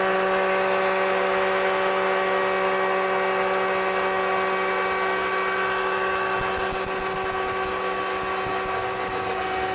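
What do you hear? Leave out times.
A router running steadily while a drill spins a 3/8-inch square Doug fir blank through a jig against the router bit, turning it into a round arrow shaft.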